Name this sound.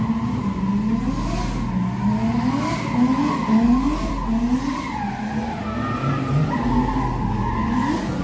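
drift car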